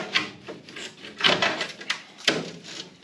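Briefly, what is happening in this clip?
Irregular knocks and clunks of sheet steel as the replacement trunk floor and wheel tub panel is pushed and worked into place in the car body, where it keeps catching; several sharp hits, some with a short metallic ring.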